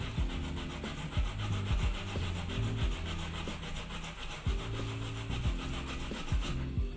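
Raw cassava root rubbed up and down a stainless steel box grater in quick, evenly repeated scraping strokes, stopping shortly before the end.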